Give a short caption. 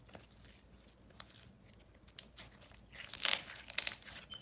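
Thick white slime being squished, pressed and stretched by hand, giving irregular crackling and popping squishes.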